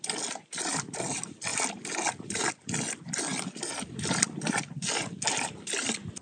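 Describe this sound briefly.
Cow being hand-milked into a galvanized metal pail.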